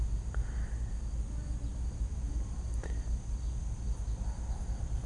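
Steady high-pitched insect chorus, with a low rumble underneath and a couple of faint clicks.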